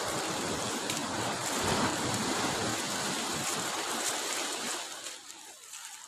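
Sea waves surging and washing, an even rushing sound that dies down about four and a half seconds in.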